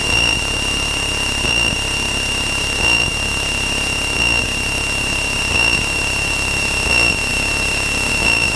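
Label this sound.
cockpit whine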